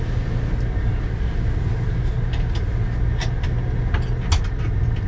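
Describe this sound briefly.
Motorhome engine and road noise heard inside the cab while driving: a steady low rumble with scattered light rattling clicks.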